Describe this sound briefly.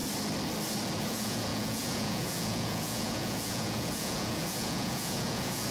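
Burmeister & Wain DM884WS-150 eight-cylinder two-stroke marine diesel engine running slowly, a steady heavy rumble with an even, rhythmic beat of strokes.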